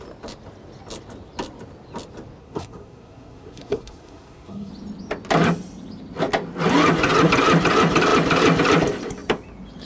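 Ratchet clicking as a socket tightens a nut. Then a click, and the Briggs & Stratton Intech 6.5 OHV engine cranks steadily on its electric starter for about three seconds without firing, the newly replaced starter solenoid now engaging the starter motor.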